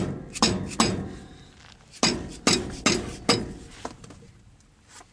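A wooden board hammering the metal grease cap on a Dana 44 front hub, to knock off the stuck cap. There are two groups of about four sharp knocks with a short metallic ring, a second or so apart, then a couple of lighter knocks near the end.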